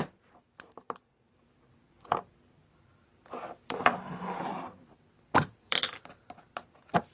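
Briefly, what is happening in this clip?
Plastic slime cups and tubs being handled and set down on a wooden table: scattered sharp taps and knocks.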